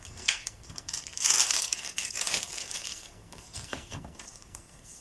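Thin pattern paper rustling and crinkling as the sheets are handled and slid over one another, in several short bursts that die away near the end.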